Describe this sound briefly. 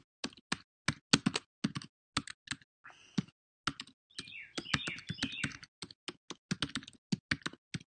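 Typing on a computer keyboard: an irregular run of key clicks as a web address is typed in.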